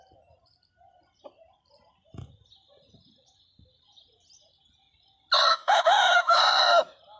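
Aseel rooster crowing once, a loud call in three joined parts about a second and a half long, a little past halfway through.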